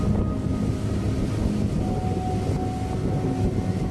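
Boat's Mercury engine running steadily at cruising speed, with wind buffeting the microphone and the wake's water rushing.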